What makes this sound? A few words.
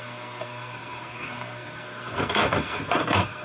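knocking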